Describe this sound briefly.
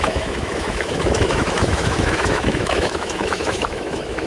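Wind rumbling over the microphone of a handlebar-mounted camera on a mountain bike descending a wet dirt trail, with scattered clicks and rattles from the bike over the bumps.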